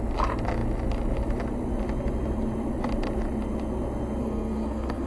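Car driving along a narrow paved forest road, heard from inside the cabin: steady low engine and tyre rumble with a few sharp knocks and clicks, the loudest about half a second in.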